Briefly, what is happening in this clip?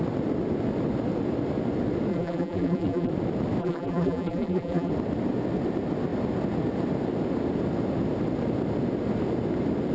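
Skywalker FPV model plane's electric motor and propeller running steadily under power, mixed with rushing airflow on the onboard camera's microphone. A faint steady whine sits above the noise.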